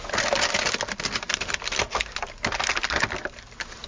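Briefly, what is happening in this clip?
Rummaging through discarded goods in a store dumpster: bags and packaging rustling and crackling as they are handled and pushed aside, with many small clicks and knocks.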